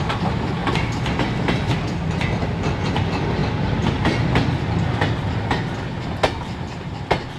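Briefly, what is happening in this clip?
GWR Manor-class two-cylinder 4-6-0 steam locomotive 7820 Dinmore Manor working a short goods train past.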